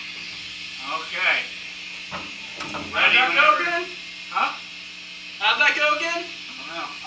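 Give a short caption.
Short bursts of indistinct talk over a steady hiss and a low electrical hum.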